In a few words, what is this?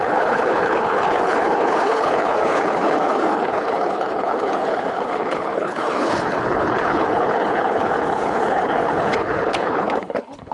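skateboard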